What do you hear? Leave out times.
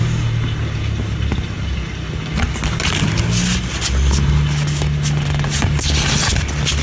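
Foil Pokémon booster pack being handled and opened: scattered crinkles, rustles and small clicks from the wrapper and cards, in a few short clusters.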